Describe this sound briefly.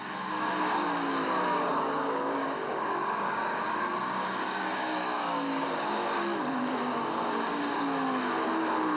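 Racing car engines revving, their pitch rising and falling over and over, on a soundtrack dubbed onto the film.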